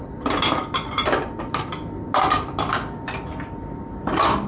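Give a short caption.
Glasses and ceramic plates clinking and knocking against each other and the wire racks of a dishwasher as they are handled, in irregular sharp clinks with short pauses between.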